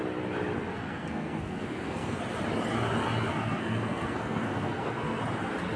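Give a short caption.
Steady traffic noise from nearby roads.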